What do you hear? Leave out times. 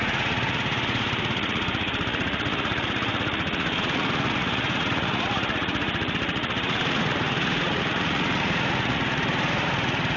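Racing riding lawn mower's engine running loud and steady, close by.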